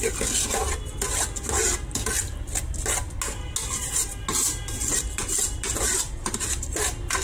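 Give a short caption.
Metal spoon scraping and clinking against the inner pot of an electric rice cooker in quick, irregular strokes, stirring drained soaked rice as it fries in the oil left from the meat.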